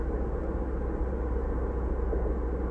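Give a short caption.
Car driving at a steady pace: a continuous low engine and road rumble with a dull, muffled top. A few sharp clicks or knocks cut through it.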